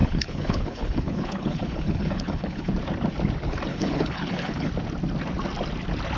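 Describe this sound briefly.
Wind buffeting the microphone in a steady rumble, with water washing against the kayak's hull and a few faint light ticks.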